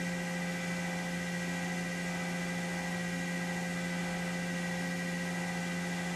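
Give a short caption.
CNC milling machine cutting the radial face of a putter head under coolant spray: a steady low hum with steady whining tones above it and a hiss of spraying coolant, unchanging throughout.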